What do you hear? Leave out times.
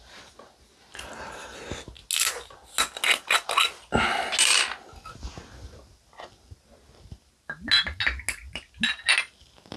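Tableware handling during a meal: a plastic spoon scraping and stirring rice into soup in a plastic takeout container, with scattered sharp clicks and clinks of dishes, a glass soju bottle and a shot glass.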